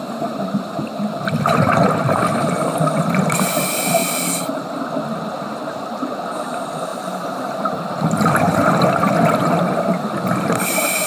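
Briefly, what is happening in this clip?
Scuba diver breathing through a regulator underwater.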